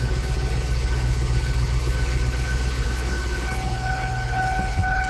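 Exhaust of a 2002 Ford Thunderbird's 3.9-litre V8 idling steadily at the tailpipe, a low even rumble. A steady high whine rides over it and grows louder about three and a half seconds in.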